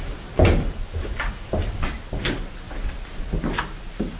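Footsteps of one person walking away at an even pace, about two steps a second.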